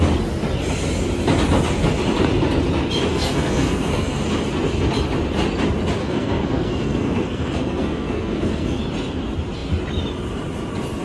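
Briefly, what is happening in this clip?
R211A subway train heard from inside the car as it pulls out and runs through the tunnel.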